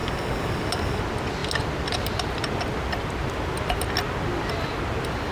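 Light, irregular metal clicks and ticks as a tripod bowl adapter and leveling base are screwed together by hand, over a steady background hiss.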